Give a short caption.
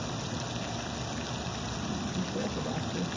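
Steady hiss of light rain falling.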